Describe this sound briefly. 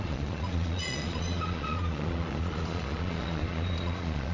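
Freight cars rolling past: a steady rumble of steel wheels on rail.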